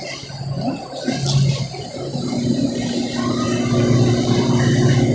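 A steady low mechanical hum that comes in a couple of seconds in and grows gradually louder, over faint handling noise.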